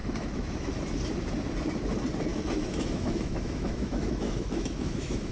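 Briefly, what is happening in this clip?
Freight train of tank cars and covered hoppers rolling past: a steady rumble of steel wheels on the rails with occasional clicks.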